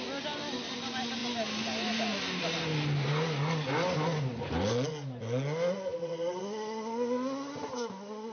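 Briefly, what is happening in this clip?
Rally cars at full throttle on a gravel stage. A Ford Fiesta R5's turbocharged four-cylinder revs up and drops through gear changes as it passes, with gravel spraying.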